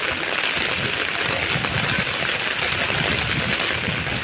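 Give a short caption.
Heavy rain falling steadily on a paved street, an even, unbroken hiss.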